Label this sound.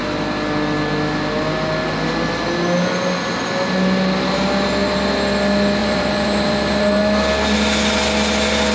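crane engine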